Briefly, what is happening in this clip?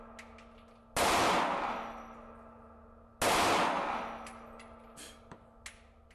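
HK SFP9 9×19 mm pistol fired in slow, deliberate single shots.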